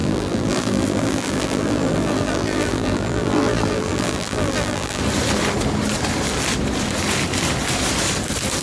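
A flying insect buzzing, its hum wavering in pitch, with scattered faint ticks and rustles.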